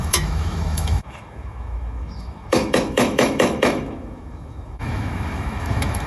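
Six quick metallic clinks with a short ring, about five a second: a metal slotted skimmer being knocked against the rim of a pot to shake off the skimmed foam.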